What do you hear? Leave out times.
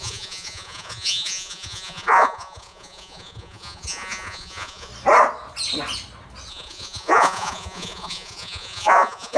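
Rottweiler barking: eight short single barks, two of them coming in quick pairs.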